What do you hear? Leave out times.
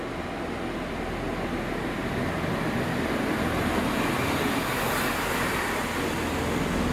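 Class 165 Turbo diesel multiple unit coming into the platform.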